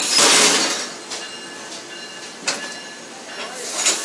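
Amtrak Keystone passenger cars rolling past on the platform track: a loud rush of wheel and air noise about half a second in, then a steadier rumble broken by two sharp clanks.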